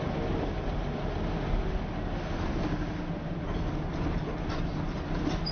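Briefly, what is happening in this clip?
Scania Omnidekka double-decker bus running, heard from inside the upper deck.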